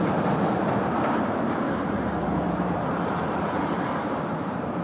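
Steady rushing background noise that eases off slightly.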